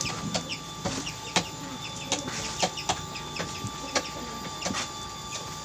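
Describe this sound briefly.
Paper crinkling and rustling in the fingers as it is wound tightly around a ring, in scattered short clicks and ticks.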